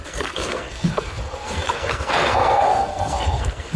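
Canoe paddle strokes pulling through calm lake water, with a longer swishing stroke about two seconds in, over a low rumble.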